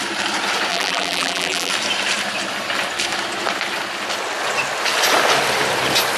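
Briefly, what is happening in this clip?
ZIL-164 dump truck's six-cylinder petrol engine running as the truck drives over a rough, rocky track, with the old bodywork and tipper bed rattling and giving several sharp knocks over bumps.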